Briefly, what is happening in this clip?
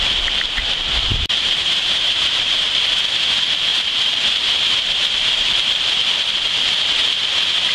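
Heavy thunderstorm rain pouring down, a loud steady hiss.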